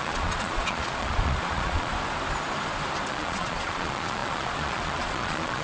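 Steady rush of a flowing river, with faint scratchy clicks of a knife scraping scales off a fish.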